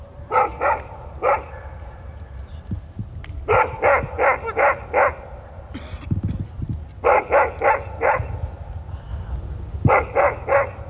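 A dog barking in short runs of three to six quick barks, with pauses of a couple of seconds between runs.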